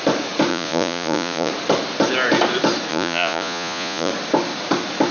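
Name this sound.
hammer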